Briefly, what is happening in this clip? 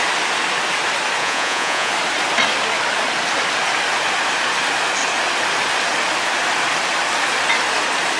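Rushing water of a rocky mountain stream and waterfall: a steady hiss, broken by a couple of sharp clicks.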